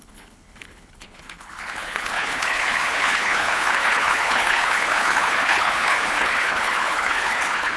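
Audience applauding: a few scattered claps at first, swelling into full, steady applause about one and a half seconds in, then beginning to fade near the end.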